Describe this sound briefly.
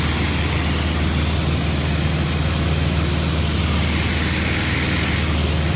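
Cessna's single piston engine and propeller running steadily in flight, a low drone heard inside the cabin.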